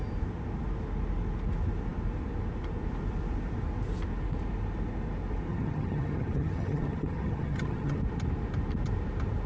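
Low, steady hum of a Mercedes-Benz SL550 rolling slowly, heard inside the cabin, with a few light knocks in the second half.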